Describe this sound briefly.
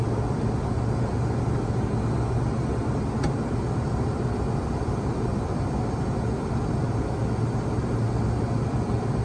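Steady cabin noise inside a Bombardier CRJ-200 regional jet in flight: the drone of its rear-mounted turbofan engines and airflow past the fuselage, with a strong low hum.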